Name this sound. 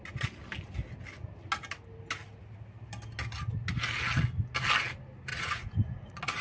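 trowel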